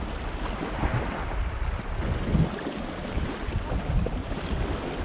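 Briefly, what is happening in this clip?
Steady wind buffeting the microphone over the wash of sea surf.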